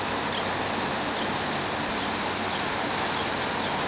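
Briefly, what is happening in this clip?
Room air-conditioning unit running: a steady rush of fan air with a low, even hum underneath.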